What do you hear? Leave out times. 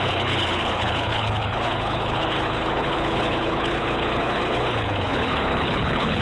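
Yamaha XT motorcycle engine heard from the bike while riding a winding road, its pitch falling and rising with throttle and gear changes.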